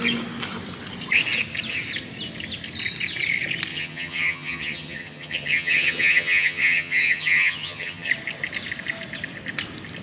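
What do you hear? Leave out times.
Close-up eating sounds: a man crunching and chewing crispy fried crabs and raw cucumber, with many sharp crunches that come in quick runs. Birds chirp in the background.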